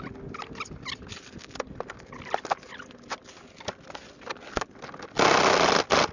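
Old glued-down covering being peeled by hand off a plywood floor panel: a run of small crackles and squeaks as the adhesive lets go, then a loud rip lasting about a second near the end.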